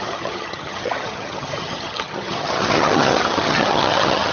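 Water splashing in shallow surf as a man wades in and grapples with a thrashing brown shark, the splashing growing louder over the last couple of seconds. A short rising shout comes right at the end.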